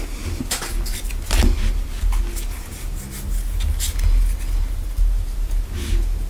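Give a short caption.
Pokémon trading cards being pulled from an opened foil booster pack and flicked through one by one: scattered soft clicks and slides of card stock, over a low steady hum.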